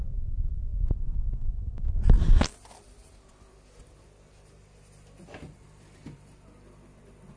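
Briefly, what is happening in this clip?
Camera handling noise.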